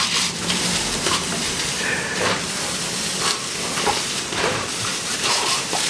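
Garden hose spray nozzle hissing as its jet strikes brick paving, the spray spattering unevenly as a dog bites and snaps at the stream.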